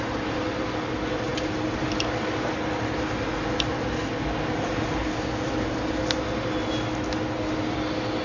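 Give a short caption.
A steady motor hum with a few faint ticks.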